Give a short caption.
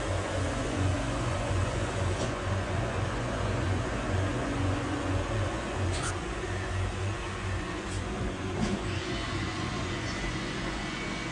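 Steady mechanical hum of vacuum-coating lab machinery.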